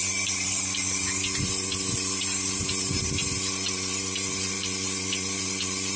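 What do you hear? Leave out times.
Electric cow milking machine running while a cow is milked: a steady hum from its vacuum pump motor, a hiss of air, and a fast, even ticking from the pulsator as milk is drawn through the teat cups into the claw bowl.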